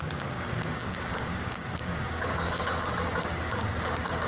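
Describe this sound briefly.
Caterpillar excavator's diesel engine running, with scattered sharp clanks and knocks of machinery at work.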